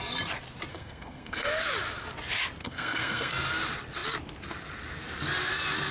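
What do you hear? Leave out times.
Cordless drill driving a screw that fixes a fan blade iron to a ceiling fan's motor, run in about four short bursts with pauses between, the whine rising in pitch as each burst starts.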